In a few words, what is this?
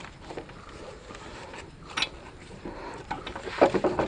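motorcycle wheel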